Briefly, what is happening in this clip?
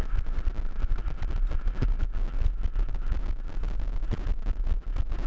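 Wind buffeting a helmet camera's microphone on a fast mountain bike descent, with a steady low rumble and the bike rattling and knocking over the rough dirt trail.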